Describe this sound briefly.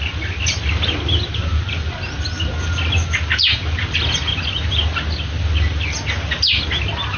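A flock of small aviary birds chirping and calling.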